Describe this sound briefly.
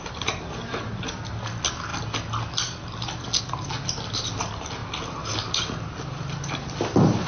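A person biting and chewing cooked octopus tentacles close to the microphone: many short, wet, sharp mouth clicks and smacks, scattered irregularly, over a low steady hum.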